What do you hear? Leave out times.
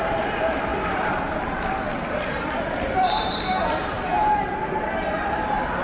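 Indistinct shouting and chatter of coaches and spectators echoing in a large gym. Short high squeaks come a handful of times.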